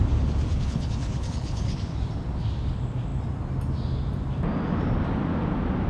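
Low, steady rumble of traffic crossing the bridge overhead, heard from beneath the span. The rumble grows fuller about two-thirds of the way in.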